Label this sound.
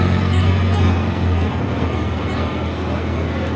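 vehicle engine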